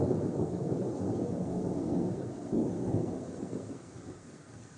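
Thunder rumbling in a long low roll that swells again about three seconds in, then fades away near the end.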